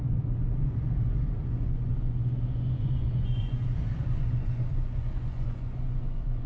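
Steady low rumble of a car driving on a city road: engine and tyre noise.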